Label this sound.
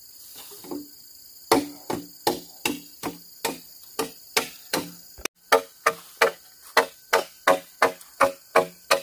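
chopping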